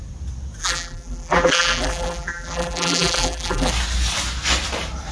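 Two sharp knocks about a second apart, then softer handling noise: a Showa motorcycle fork being driven against a homemade PVC-pipe seal driver used like a slide hammer, seating the metal bushing in the upper fork tube.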